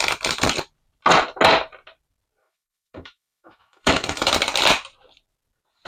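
A deck of oracle cards shuffled by hand: a quick flurry of cards riffling and slapping together, two sharp taps about a second in, a pause, then a second flurry of shuffling.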